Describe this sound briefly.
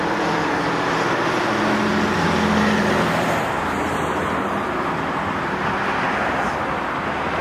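Busy multi-lane road traffic: cars passing one after another, their noise swelling and fading in waves.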